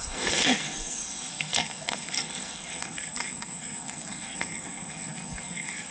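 Steady high-pitched drone of swamp insects, with a second fainter insect tone joining near the end. A brief swish about half a second in and a single sharp click about a second later.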